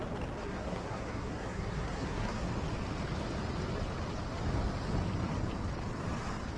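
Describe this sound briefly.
Ocean swell surging and washing over a rock ledge.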